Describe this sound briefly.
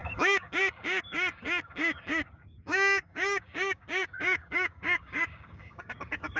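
Duck call blown by a hunter.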